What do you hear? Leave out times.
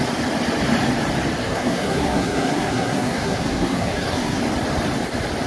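Ocean surf washing steadily over and between shoreline rocks: an even rushing noise with a low rumble underneath.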